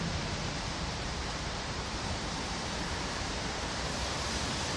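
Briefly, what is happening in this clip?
Steady rainfall. A vehicle passes on the wet street.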